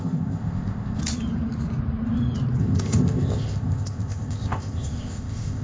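A steel pick clicks and scrapes against the pin and handle of a pocket knife, with a few sharp clicks over a steady low hum. Faint short squeaky chirps come about once a second.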